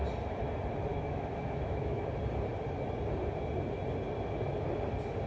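Orange Line metro train running at speed, heard from inside the carriage: a steady low rumble with a few faint, steady high tones above it.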